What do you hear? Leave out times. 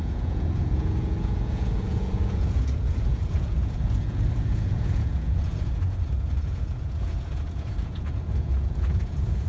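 A car's engine and tyres make a steady low rumble, heard from inside the cabin while driving.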